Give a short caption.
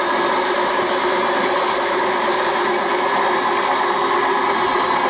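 A homemade lathe running.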